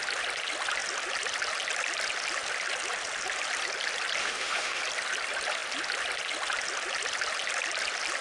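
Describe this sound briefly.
Aquarium bubbling: a steady, dense stream of many small bubbles in water.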